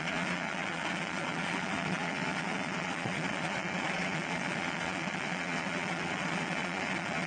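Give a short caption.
Massey Ferguson 385 tractor's four-cylinder diesel engine running steadily at a low, idle-like speed.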